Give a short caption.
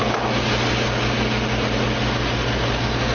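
Table saw running steadily with a low hum.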